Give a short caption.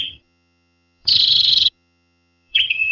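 Ashy tailorbird singing.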